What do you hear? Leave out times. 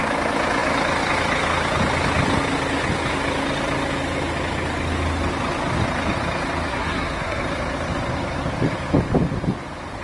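Iveco Stralis 440S50T tractor unit's Cursor 13 inline-six diesel engine idling steadily with a low, even rumble.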